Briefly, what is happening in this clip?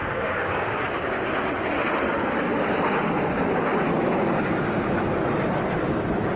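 Jet noise from a formation of Kawasaki T-4 jet trainers flying past, each powered by twin turbofans.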